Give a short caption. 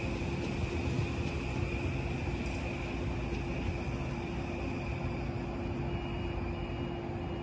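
Kawasaki M8 electric multiple-unit train standing at the platform, its onboard equipment running with a steady hum over a low rumble.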